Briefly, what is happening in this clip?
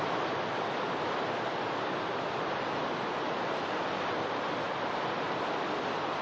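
Muddy flash-flood water after heavy rain rushing and churning over rocks, a loud, steady rushing noise.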